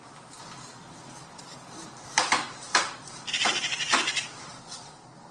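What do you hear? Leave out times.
Eurasian magpie chattering.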